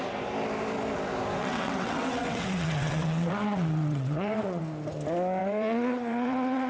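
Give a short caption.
Fiat 131 Abarth rally car's twin-cam four-cylinder engine revving hard through several separate passes, its pitch repeatedly climbing and dropping as the driver works the throttle and gears. Tyres scrabble on loose gravel as it goes by.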